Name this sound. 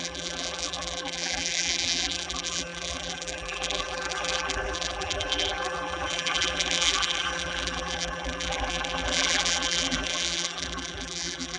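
airplane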